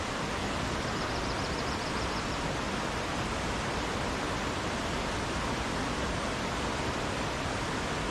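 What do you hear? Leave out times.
Fast mountain river rushing through boulder rapids: a steady, unbroken rush of white water.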